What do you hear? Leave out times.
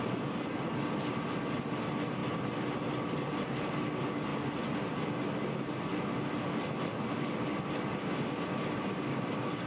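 Ferrara MX LP220 abrasive potato washer-peeler running loaded: potatoes tumbling and knocking over the turning abrasive rollers under water spray, a steady dense rattle with a constant machine hum through it.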